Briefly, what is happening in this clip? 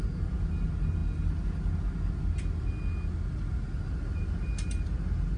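Steady low rumble aboard a container ship under way in a rough sea, with a faint steady hum above it and scattered faint ticks.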